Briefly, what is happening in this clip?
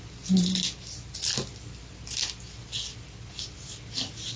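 Kitchen knife slicing a red sea bream fillet away from the rib bones on a plastic cutting board: about six short, faint scratchy strokes as the blade scrapes over the bones.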